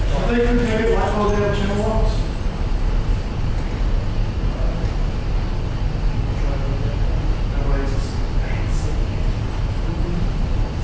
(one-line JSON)
{"title": "E. Bronson Ingram Studio Arts Center, Nashville, TN, USA - inside an office with HVAC", "date": "2020-03-16 14:27:00", "description": "recording from inside an office with the custodial staff whistling", "latitude": "36.14", "longitude": "-86.81", "altitude": "169", "timezone": "America/Chicago"}